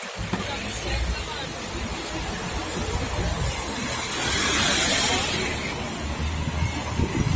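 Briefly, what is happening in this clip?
Car moving slowly along a wet road: a steady low engine and road rumble.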